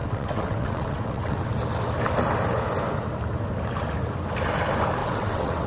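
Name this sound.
waves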